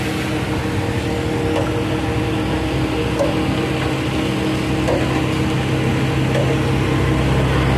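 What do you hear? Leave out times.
Steady mechanical hum with a few faint clicks.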